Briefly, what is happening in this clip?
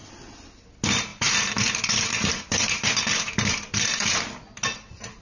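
Kitchen handling sounds.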